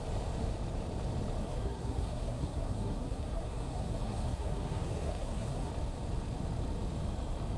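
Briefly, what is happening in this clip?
Motorbike riding at speed: constant wind rush on the microphone over the running engine.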